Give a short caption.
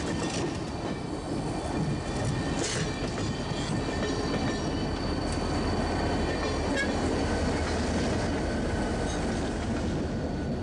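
Cuyahoga Valley Scenic Railroad stainless steel passenger cars rolling past close by, the wheels clicking over the rail joints with thin high squeals.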